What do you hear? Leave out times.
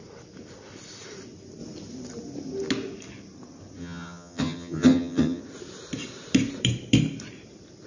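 Metal fork and spoon clinking and scraping against a ceramic bowl of noodles.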